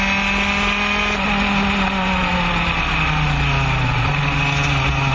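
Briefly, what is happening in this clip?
A 125cc superkart's single-cylinder two-stroke engine running hard at racing revs, heard close from on board. Its pitch falls and jumps back up in abrupt steps several times through gear changes, braking and acceleration.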